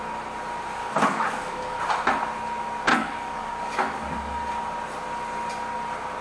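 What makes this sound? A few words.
drain jetter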